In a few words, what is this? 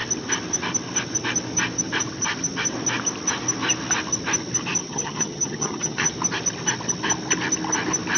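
dog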